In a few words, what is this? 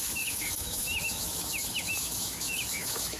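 bird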